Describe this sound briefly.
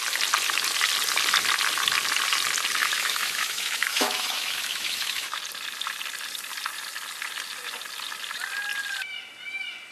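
Battered chicken pieces deep-frying in hot oil in a large wok: a dense, steady crackling sizzle.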